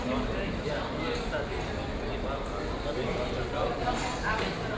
Aarau, Altstadt, Schweiz - Rathausgasse
Street atmosphere in the pedestrian zone of the old part of Aarau, mainly people in restaurants on the street, note the specific echo of the sound that is produced by the specific roofs of the city
Aarau, Switzerland